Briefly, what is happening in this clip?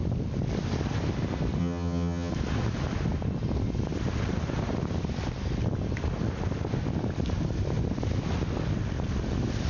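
Strong wind buffeting the microphone in a dense, steady low rumble, over the wash of choppy sea.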